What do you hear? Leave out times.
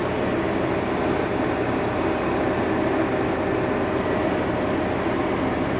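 Steady machine hum and whir of a powered-up Hardinge Quest 8/51 CNC turning center, not cutting.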